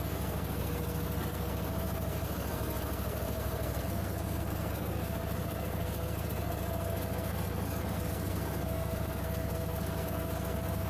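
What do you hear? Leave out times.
Allis-Chalmers 712H garden tractor engine running steadily just after start-up, turning the hydrostatic transmission over to get fresh oil moving and bleed the hydraulic system.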